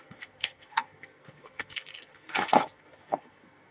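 Small cardboard box being opened and unpacked by hand: a string of light, irregular clicks and scrapes of cardboard flaps and insert being handled, with one longer, louder rustle a little under three seconds in.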